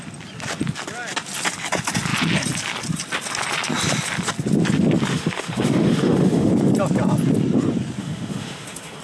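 A dog growling in play, a rough low rumble that builds to its loudest in the middle and dies down near the end, with a few scattered clicks.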